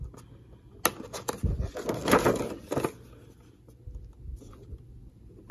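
Poker tool from a snap button kit pressed through holes in layered laminated plastic: two sharp clicks a second or so in, then a stretch of crinkly rustling of the stiff plastic sheets.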